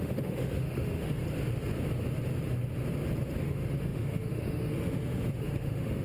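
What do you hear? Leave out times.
Small engine of a mini hotrod running steadily while it drives, heard from on board the car, with no changes in pace.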